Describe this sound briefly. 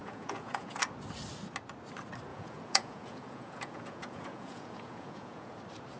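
Scattered light clicks and taps as the spark-control rod and the roller timer (commutator) on a Ford Model T engine are handled and fitted back together.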